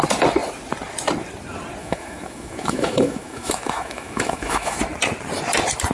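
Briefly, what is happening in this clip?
Handling noise of a camera being picked up and carried against a sweatshirt: scattered quiet clicks, knocks and fabric rustles.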